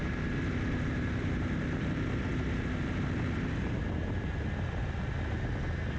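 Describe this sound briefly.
1974 Ducati 750GT's air-cooled 90-degree V-twin, with stainless-steel Conti replica exhaust, running on the road with wind rush.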